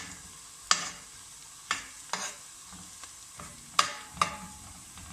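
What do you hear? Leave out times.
Diced onions frying in oil in a stainless steel pot.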